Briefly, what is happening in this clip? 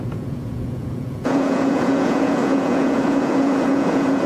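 Heavy engine running steadily, in several stretches that change abruptly.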